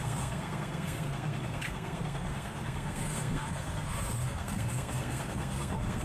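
Motor vehicle engine idling with a steady low rumble.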